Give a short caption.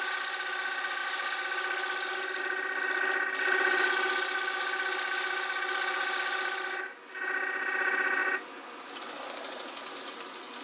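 A gouge hogging out the face of a large basswood platter spinning on a wood lathe: a loud continuous shearing cut with a steady whine.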